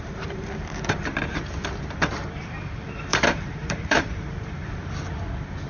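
Sharp plastic clicks and taps from a laser printer's toner cartridge being handled and turned by hand at its plastic end cap. The two loudest come close together a little past the middle, with a few lighter clicks around them.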